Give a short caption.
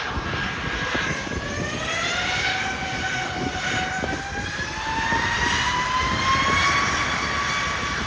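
Jet aircraft engines spooling up.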